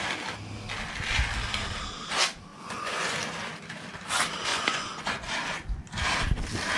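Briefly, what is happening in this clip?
Flat piece of wood dragged back and forth across wet concrete in a plastic pier cap mould, screeding it flat: an uneven rasping scrape.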